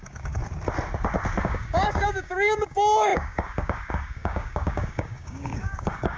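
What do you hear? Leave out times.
Paintball markers firing rapid strings of shots, the strings starting and stopping throughout.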